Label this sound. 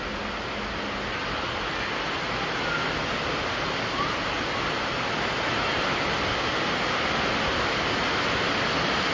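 rain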